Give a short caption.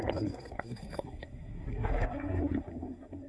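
Underwater scuba sound through a camera housing.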